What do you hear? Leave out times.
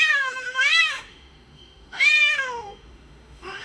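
Female Bengal cat in heat calling.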